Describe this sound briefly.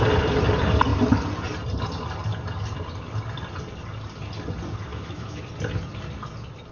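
Water draining out of the tub of an LG TR14WK1 top-load washing machine.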